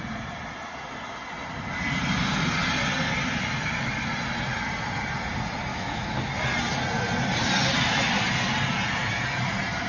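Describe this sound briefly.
LMS Black 5 two-cylinder 4-6-0 steam locomotive moving slowly past at close range, giving a steady low rumble and hiss.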